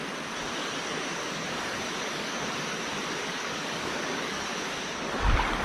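Creek water flowing over a gravel ford, a steady even rush.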